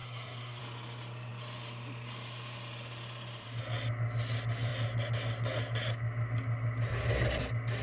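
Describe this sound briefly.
Wood lathe running with a steady motor hum while a bit bores into a spinning wooden blank.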